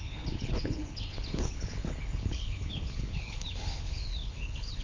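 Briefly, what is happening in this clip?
Small birds chirping, many short rising and falling calls over a steady outdoor background, with a couple of dull knocks.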